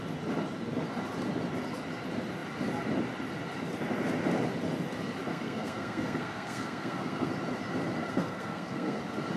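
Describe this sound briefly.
Electric commuter train running along the line, wheels clattering over rail joints under a steady whine.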